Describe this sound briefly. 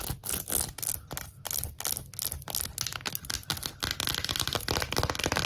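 Rapid tapping and scratching of long false nails on a phone case with raised rainbow heart ridges, a dense run of clicks and scrapes.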